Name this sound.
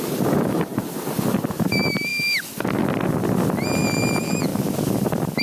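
child scream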